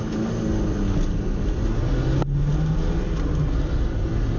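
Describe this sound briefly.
Lada rally car engine heard from inside the cabin.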